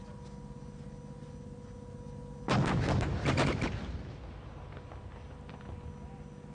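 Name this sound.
artillery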